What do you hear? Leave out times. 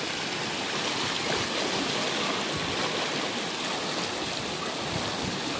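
Steady rush of floodwater running, an even noise of flowing water.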